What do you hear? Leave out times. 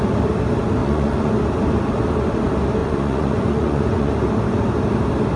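Steady cabin noise inside a Bombardier CRJ-200 regional jet in flight: the low, even drone of its two rear-mounted General Electric CF34 turbofans mixed with the rush of air past the fuselage, unchanging throughout.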